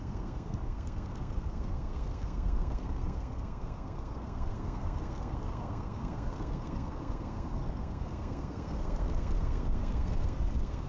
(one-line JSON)
{"title": "berlin: tempelhofer feld - the city, the country & me: willow tree", "date": "2014-02-08 14:10:00", "description": "dry leaves of a willow (?) tree rustling in the wind\nthe city, the country & me: february 8, 2014", "latitude": "52.47", "longitude": "13.41", "timezone": "Europe/Berlin"}